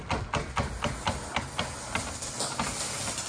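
A rapid run of sharp taps, about four a second and getting fainter, then the steady hiss of electric welding at the bench.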